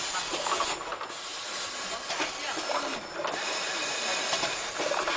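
Pyramid tea-bag packing machine running at about 26 bags a minute: a steady hiss with irregular clicks and clatter from its mechanism.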